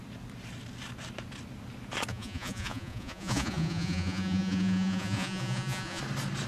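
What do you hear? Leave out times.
Scattered short scrapes and taps.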